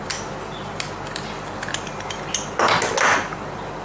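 Light metallic clicks and taps from a steel wristwatch case being opened by hand with a rubber caseback-opener ball and tweezers, with a louder run of clinks about three seconds in.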